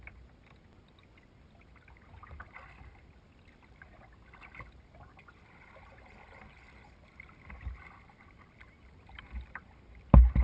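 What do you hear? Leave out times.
Kayak paddling on a calm river: paddle blades dipping and splashing in short, recurring strokes, with a few dull thumps against the kayak.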